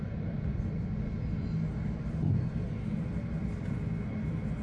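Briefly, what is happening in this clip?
Steady, muffled low rumble of a Boeing 737's jet engines as it taxis to the gate, heard through the terminal window glass, with a faint steady high whine.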